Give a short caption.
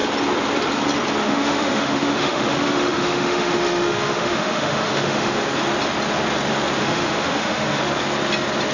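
Stone Slinger conveyor truck at work: its engine and hydraulic drive running steadily while the conveyor belt carries gravel off the hopper and slings it.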